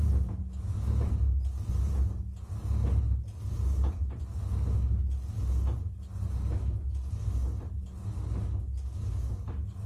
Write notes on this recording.
Prépotin (Parc Naturel Régional du Perche), église - L'Angélus